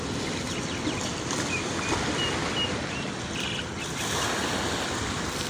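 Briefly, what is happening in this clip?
Sea waves washing onto a shore in a steady surf, with a few faint bird chirps.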